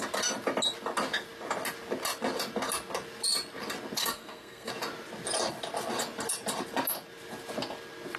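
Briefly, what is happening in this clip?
Light hammer taps and knocks on a wooden frame-saw part and metal G-clamps, tapping the frame into square.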